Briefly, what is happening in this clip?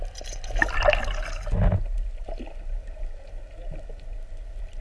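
Water heard from underwater: muffled gurgling and sloshing over a steady low rumble.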